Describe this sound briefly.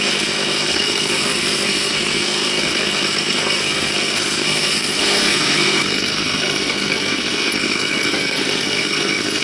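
Stihl gas chainsaw fitted with a micro mini chainsaw mill, ripping lengthwise through a cherry log.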